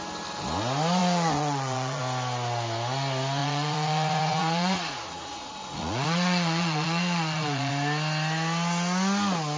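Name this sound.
chainsaw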